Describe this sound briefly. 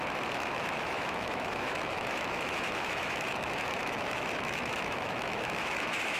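Radio-controlled model plane in flight, its motor and the rushing air picked up by a camera mounted on the plane: a loud, steady drone with a hissing edge that barely changes as the plane banks.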